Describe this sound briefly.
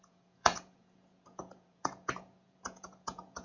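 Computer keyboard typing.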